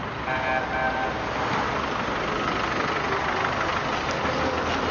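Town street traffic: the steady noise of cars and vans running, with a vehicle horn tooting briefly about half a second in.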